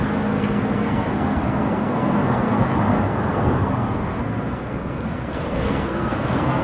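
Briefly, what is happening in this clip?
Street traffic noise: a motor vehicle's engine running close by.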